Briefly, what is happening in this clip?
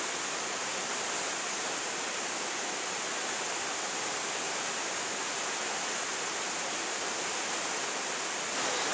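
Waterfall: a loud, steady rush of whitewater pouring over rock ledges.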